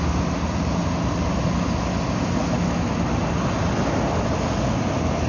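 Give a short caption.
Steady road traffic noise from busy roads, a continuous rush of passing vehicles.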